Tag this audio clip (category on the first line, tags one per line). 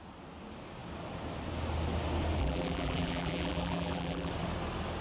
Soundscapes > Urban
transportation
bus
vehicle